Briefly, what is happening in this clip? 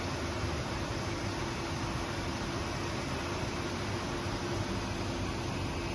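Volvo A35F articulated hauler's six-cylinder diesel engine running steadily with an even hum, driving the hydraulic hoist as the dump body is tipped up.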